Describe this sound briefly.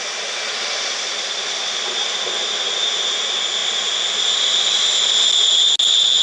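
Class 350 Desiro electric multiple unit running in along the platform at close range.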